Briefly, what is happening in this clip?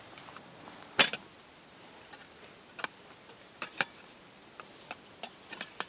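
Camp cooking gear being handled on the ground.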